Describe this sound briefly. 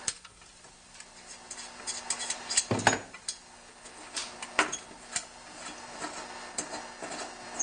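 Socket ratchet clicking as the fuel tank's bolts are undone, with knocks and clunks of the plastic tank and metal parts being handled.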